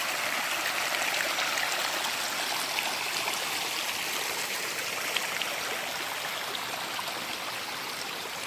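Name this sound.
stream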